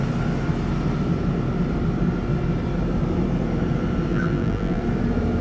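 Outdoor heat pump unit running in heat mode: a steady fan and compressor hum with a few held tones.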